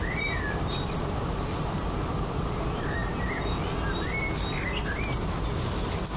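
Small birds calling over a steady, faint low background hum: scattered short chirps and slurred notes, with one rapid trill about four seconds in.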